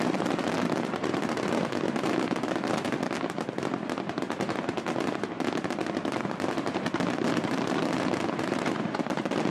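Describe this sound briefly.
Fireworks display: a dense, unbroken barrage of bursting shells and crackling, loud and rapid-fire throughout.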